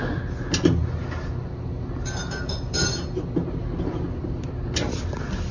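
A few light metallic clicks and clinks, one with a brief ring about three seconds in, as the boiler's tripped chimney spill switch on the draft hood is handled and pressed to reset it.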